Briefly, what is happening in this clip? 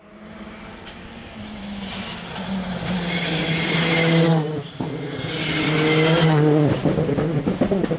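Rally car engines on a special stage. First a car is heard at a distance through a corner. After a sudden cut, another car approaches at full throttle, its engine note climbing through the gears with short breaks at the gear changes.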